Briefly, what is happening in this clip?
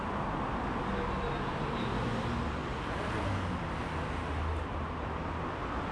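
Steady road traffic on a wide city avenue: cars and buses passing in a continuous hum.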